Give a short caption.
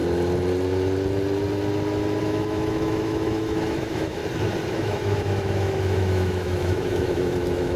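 Onboard engine and road noise from a vehicle driving along.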